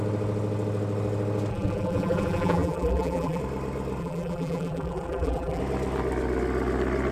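Dodge Charger SRT Hellcat's supercharged V8 running: a steady idle, a brief rise about two and a half seconds in, then the note drops to a lower, rougher rumble. It builds a little near the end as the car pulls away.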